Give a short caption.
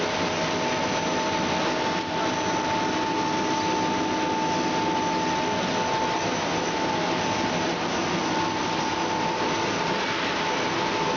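Snack-extruder production-line machinery running: a steady mechanical whir with a steady high hum over it.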